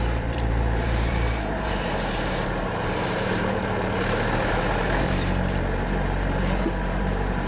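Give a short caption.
Wired remote-control toy excavator running: its motors and gears work the digging arm with a steady mechanical hum.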